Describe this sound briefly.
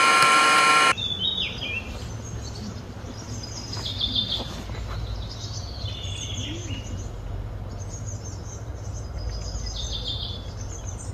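Birds chirping and calling over and over, with short rising and falling calls, over a steady low background rumble.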